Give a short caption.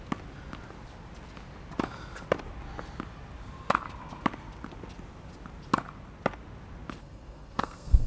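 Tennis ball being hit against a practice wall.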